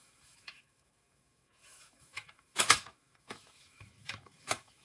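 Paper trimmer clicking and knocking as cardstock is set against its rail and the scoring-blade carriage is handled: about seven separate sharp clicks, the loudest about three seconds in.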